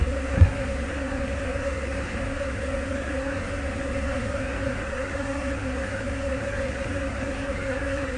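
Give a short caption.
Steady electrical hum in the recording: a constant mid-pitched tone with a lower tone beneath it over faint hiss.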